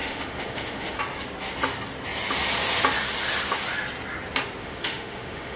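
Water boiling in a small steel saucepan while spices are scraped in from a plate with a steel spoon, which clicks against the plate and pot rim a few times. About one and a half seconds in, the hiss swells for a couple of seconds as the spices hit the boiling water and it bubbles up.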